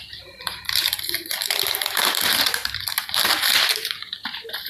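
Wrapping on a L.O.L. Surprise toy ball crinkling and tearing as it is peeled off by hand, in three or four rustling bursts, with a sharp click near the end.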